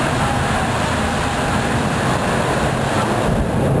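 Steady rushing noise of a thunderstorm, with a low rumble that swells near the end.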